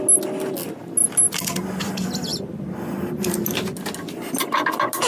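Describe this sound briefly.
Small metal clicks and clinks of a hand ratchet and socket working on an LS engine's connecting-rod bolts.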